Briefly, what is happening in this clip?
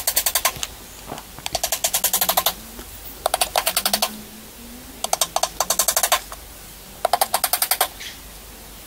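Small hammer tapping panel pins through a plywood base into a wooden bird box.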